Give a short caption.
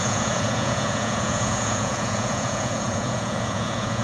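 Claas Lexion combine harvesters running while cutting wheat, a steady engine and machinery drone.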